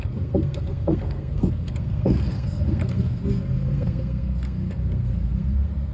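Mitsubishi 4D56 diesel engine running at idle with a steady low drone, and a few short knocks in the first half.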